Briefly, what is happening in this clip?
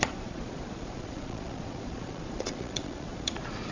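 About six faint, scattered clicks from a computer mouse and keyboard at a desk, over near-silent room tone.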